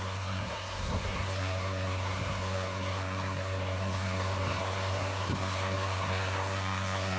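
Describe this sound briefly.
John Deere 7700 tractor's six-cylinder turbo diesel engine running steadily under load while pulling a seven-furrow reversible plough.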